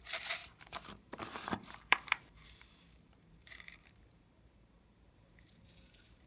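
Plastic sequins being handled: a plastic container of sequins clicks sharply as it is opened, and the sequins rattle and crinkle in short bursts as they are poured into a hand and scattered over slime.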